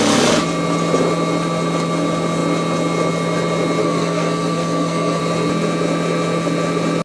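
RANEW 130 zigzag embroidery machine running fast under free-motion stitching, stopping abruptly under half a second in. A steady electric hum with a faint whine follows, then the sound cuts off suddenly just before the end.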